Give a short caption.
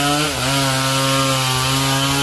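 Chainsaw held at full throttle, cutting through a coconut trunk.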